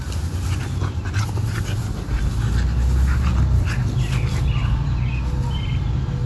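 A puppy panting and rustling the grass as it rolls and squirms on its back, with irregular scratchy rustles that are busiest in the first half.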